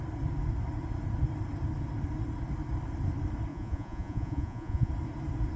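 Steady low rumble of background noise with no distinct events.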